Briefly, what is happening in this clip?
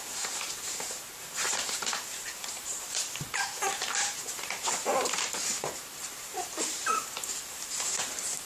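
Three-week-old puppies squirming and playing, with faint squeaks and whimpers over scattered scratching and shuffling on soft bedding.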